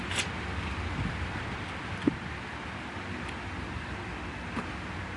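A steady low rumble and hum, with a few small clicks of a spoon on a plastic yogurt cup.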